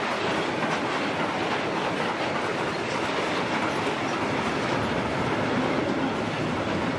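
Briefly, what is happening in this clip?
Electric-hauled freight train of hopper wagons passing close by.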